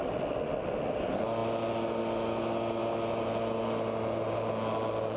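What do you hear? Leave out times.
HobbyZone Super Cub RC plane's electric motor and propeller whining steadily, heard from a camera on the plane, with air rushing past.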